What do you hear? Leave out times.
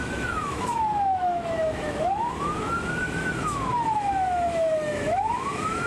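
Vehicle siren wailing.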